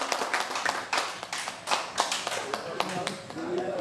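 A small group clapping with voices mixed in. The clapping thins out about three seconds in as a man's voice comes in.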